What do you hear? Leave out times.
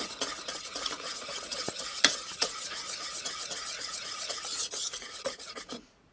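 Wire whisk stirring crêpe batter in a saucepan, working in freshly added flour, its tines scraping and clicking against the pan.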